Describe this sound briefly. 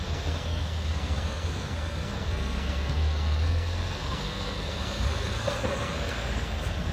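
Street traffic: cars, a van and a motorcycle passing close by, a steady low rumble of engines and tyres that swells a couple of times as vehicles go by.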